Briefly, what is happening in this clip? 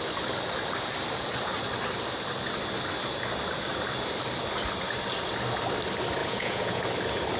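Ozone hydromassage tub churning and bubbling the bathwater steadily, with a thin, steady high-pitched whine running under it.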